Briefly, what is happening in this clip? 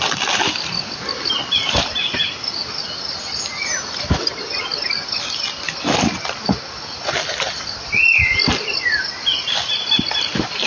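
Several short rustles and soft knocks from close handling.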